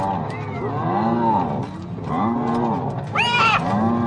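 Spotted hyenas calling while squabbling: a run of moaning calls that rise and fall in pitch, about one a second, with a higher squeal about three seconds in.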